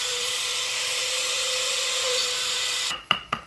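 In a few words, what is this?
mallet and gouge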